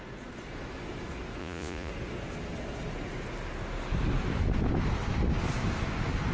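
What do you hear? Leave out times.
Road traffic and idling vehicle engines outdoors: a steady wash of traffic noise with a low engine hum.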